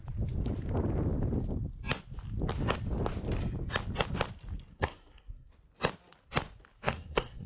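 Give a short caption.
Dan Wesson PM-9 1911 pistol in 9mm firing in rapid strings, often in quick pairs, with short pauses between strings.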